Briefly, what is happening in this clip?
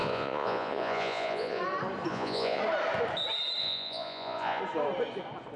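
Basketball game sound in a large echoing gym: the ball bouncing on the hardwood court and spectators' voices calling out, with a few short, high whistle tones.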